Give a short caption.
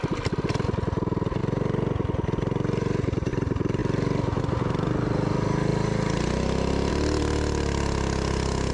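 Harbor Freight Predator single-cylinder mini bike engine starting and running at low revs with distinct firing pulses.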